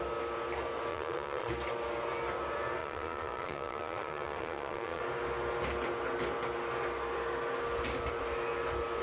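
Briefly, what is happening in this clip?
Mondial robot vacuum cleaner running with a steady motor whine and hum while stuck under an office chair's base, with scattered short knocks and clicks as it bumps about against the chair's legs.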